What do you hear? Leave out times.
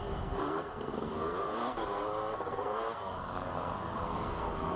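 Dirt bike engine ridden hard around a motocross track, heard close from on board: the pitch climbs and drops again and again as the rider accelerates, shifts and backs off.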